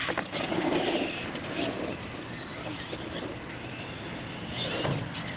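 Radio-controlled monster truck running over wooden ramps on concrete: a motor whine and tyre noise, with several short thumps as it lands off the jumps.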